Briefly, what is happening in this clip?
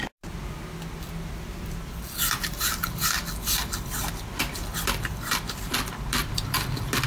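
Ice crackling, clinking against a glass bowl and dripping into melt water as a flavoured ice block is handled.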